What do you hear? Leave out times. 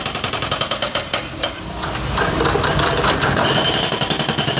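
Excavator-mounted hydraulic breaker hammering pavement, a fast continuous run of blows.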